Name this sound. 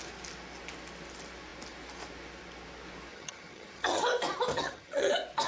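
cough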